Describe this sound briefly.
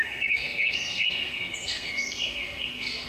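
Many small birds chirping and calling together in a busy chorus of short, quick chirps, with a few louder calls standing out.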